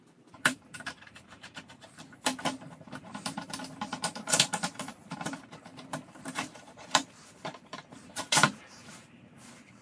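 Irregular light clicks, taps and scrapes of metal parts being handled and fastened as an angle grinder carrying a circular saw blade is mounted on a metal plate and its side handle is screwed in, with a few sharper knocks among them. The grinder is not running.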